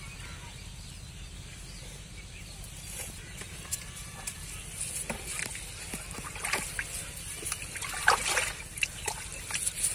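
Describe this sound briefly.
Hands splashing and sloshing in shallow muddy water, groping for an eel by hand.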